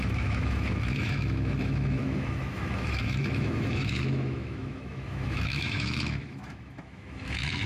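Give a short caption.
Pickup truck engine revving in repeated surges as it rams and shoves an old sedan.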